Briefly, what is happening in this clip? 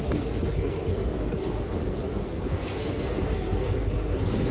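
Yoga Express passenger coaches running along the track, heard from an open coach doorway: a steady wheel-and-rail rumble with occasional clicks.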